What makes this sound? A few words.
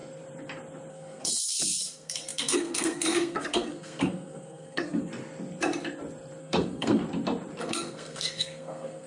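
power drawbar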